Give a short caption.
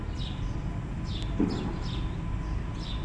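Outdoor ambience: small birds chirping in short, high, repeated notes over a steady low rumble of distant traffic.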